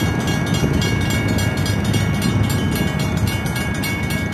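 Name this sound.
crossing bell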